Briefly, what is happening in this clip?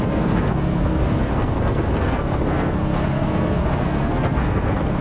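2021 Honda Rebel 500's parallel-twin engine running through a TBR Comp S exhaust, holding a steady note while cruising, with wind rushing over the microphone.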